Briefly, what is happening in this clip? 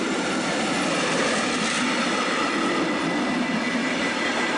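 Long passenger train of Belgian coaches rolling steadily past: the wheels run loud and continuous on the rails, with steady high-pitched squealing tones from the wheels.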